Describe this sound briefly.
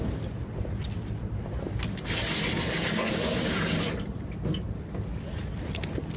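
Water running from a tap to rinse off a fish-cleaning table.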